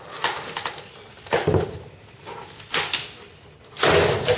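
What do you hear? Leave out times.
Workshop handling noises as a cured, hollow-moulded composite RC wing is worked free of its mould: knocks, clatters and scraping bursts.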